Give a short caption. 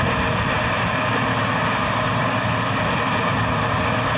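Hycat tracked drilling rig on the move, its engine running steadily. It gets gradually louder as the rig approaches.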